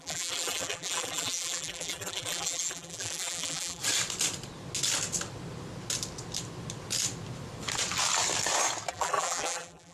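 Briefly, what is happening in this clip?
Small metal camera parts and tools clinking and rattling against each other in quick runs of sharp clicks, with short pauses between the runs, as a disassembled camera body is handled and its parts are lined up.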